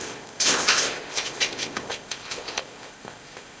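A Giant Schnauzer stepping into a wire crate and settling onto its cushion: rustling of the bedding and the dog's coat, with a few light clicks and knocks against the crate. It quietens toward the end as the dog lies still.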